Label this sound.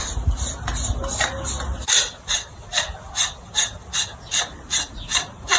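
vacuum cleaner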